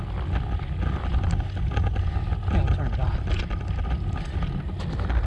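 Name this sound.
wind noise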